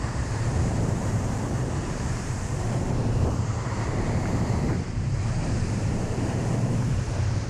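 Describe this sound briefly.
Wind buffeting the microphone and water rushing past the hull of a fishing boat running at speed, over a steady low engine drone.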